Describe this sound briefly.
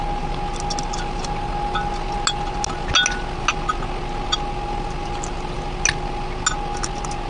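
A metal spoon clicking and scraping against a small glass bowl and pots while sand and soil are spooned in.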